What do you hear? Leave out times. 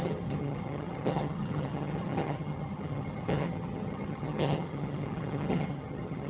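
Izukyu Resort 21 electric train running at speed, heard from the front of the train: a steady running hum with the clickety-clack of the wheels over rail joints.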